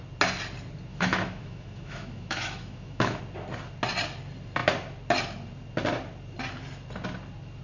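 Metal slotted spatula scraping and clinking against a metal baking tray, about a dozen sharp strokes at an uneven pace, as baked roat biscuits are lifted off the tray and turned over.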